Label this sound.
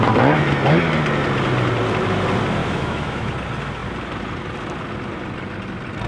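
boat motor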